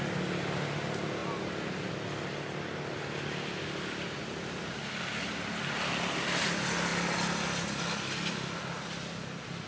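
A motor vehicle engine humming steadily, swelling louder about six seconds in as it comes closer.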